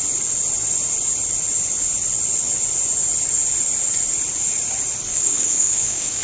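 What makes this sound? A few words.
soldering iron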